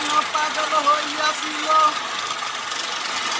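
Wood lathe running steadily while a hand chisel cuts grooves into a spinning wooden spindle. A voice is heard over it in the first two seconds.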